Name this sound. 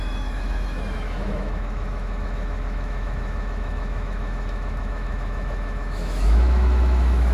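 wheel loader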